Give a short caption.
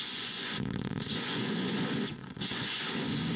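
Chaotic noise from two Serge wave multipliers patched in a feedback loop: a dense, hissing noise whose texture keeps changing as the knobs are turned, thinning out briefly a few times.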